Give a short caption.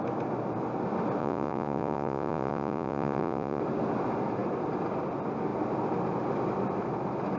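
Steady road and tyre noise of a car cruising at about 100 km/h, heard from inside the cabin, with no change in level throughout.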